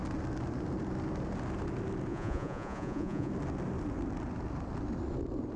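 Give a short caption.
Small motorboat's engine running steadily at speed, mixed with water rushing and splashing past the hull and wind buffeting the microphone.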